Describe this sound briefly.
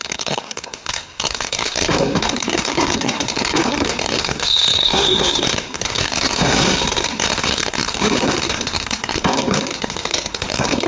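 Premier Salute 'Gorshochek, vari!' (04203) ground fountain firework burning.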